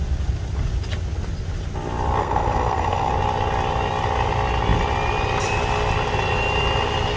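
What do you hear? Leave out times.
Charcoal forge heating a steel knife blade, with a steady low rumble of air and fire.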